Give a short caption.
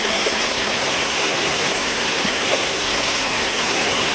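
Small stream running steadily, a continuous rush of water. It is overlaid with a copy of the same stream sound EQ-boosted at the peak frequencies of a higurashi cicada call, which adds several faint steady high tones over the rush.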